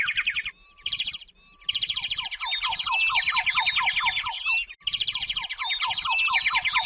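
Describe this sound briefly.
A looped birdsong recording of dense, rapid chirps and trills, with a high falling whistle.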